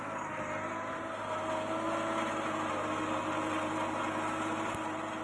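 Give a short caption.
Kubota 21 hp mini tractor's diesel engine running under load as it pulls an inter-row cultivator through the soil.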